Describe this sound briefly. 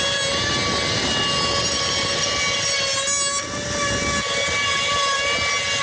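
Compact router running at speed with its steady motor whine, its bit cutting a shallow pocket into pine as it is pushed along a guide jig.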